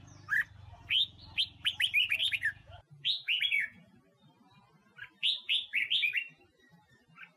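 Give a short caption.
Red-whiskered bulbul singing: bright, quick warbled phrases of short gliding notes, repeated with brief pauses.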